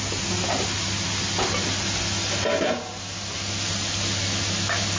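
Food sizzling in a wok over a gas flame while it is stir-fried, a steady hiss with a metal spatula knocking and scraping against the wok a few times, loudest about two and a half seconds in.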